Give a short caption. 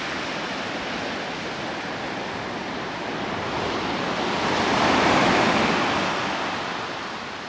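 Sea waves breaking and washing up a beach.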